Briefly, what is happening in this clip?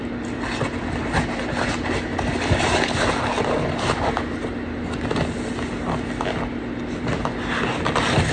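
Takeout food packaging being handled: paper wrappers and bags rustling and crinkling in scattered small scrapes and crackles, over a low steady hum.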